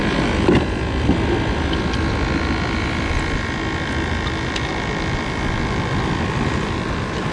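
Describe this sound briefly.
Steady whine of a small battery-powered aerator pump on a live-bait bucket, over wind and surf noise.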